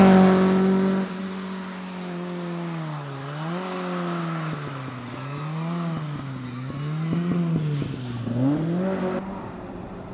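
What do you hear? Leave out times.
Historic rally car engines at full throttle, revving up and dropping back again and again with gear changes and corners.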